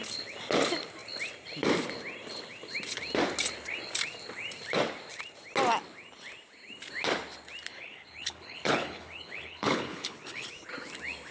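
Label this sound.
frog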